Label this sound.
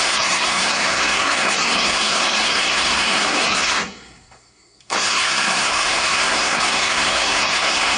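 power drill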